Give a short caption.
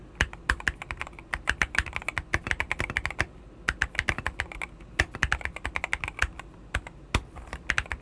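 Fast, continuous typing on an Akko MOD007 mechanical keyboard modded with an FR4 plate, PE foam and tempest tape, fitted with NK Silk Black linear switches and XDA-profile PBT keycaps. The rapid key clacks pause briefly a few times.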